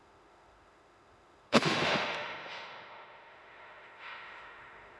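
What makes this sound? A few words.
rifle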